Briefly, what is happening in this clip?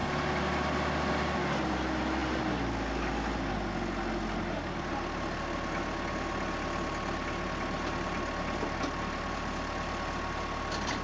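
Trackless MT7 compact tractor's engine running steadily with its PTO-driven generator attached.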